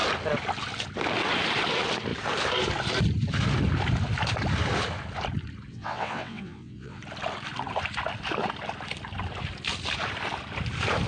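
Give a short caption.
Water being bailed by hand with buckets out of a muddy pool and flung over the bank: repeated splashes and sloshing, one throw after another.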